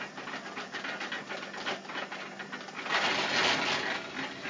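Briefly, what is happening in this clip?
Green sugarcane juice mill (moenda) running with a steady hum while its rollers crush sugarcane stalks. There are four louder spells of crushing noise as stalks are fed through, the last ending in a sharp crack.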